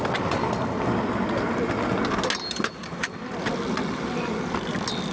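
Stunt scooter rolling on asphalt, its small hard wheels making a steady rumble, with three sharp clacks about two and a half seconds in as it hits a concrete ledge.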